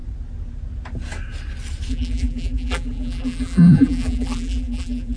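Trading cards being handled, sliding and rustling against one another, with a few light clicks. A single dull thump about three and a half seconds in is the loudest sound.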